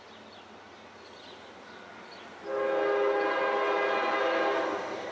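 Locomotive air horn on an approaching train sounding one long blast of a bit over two seconds, several tones at once, starting about halfway in.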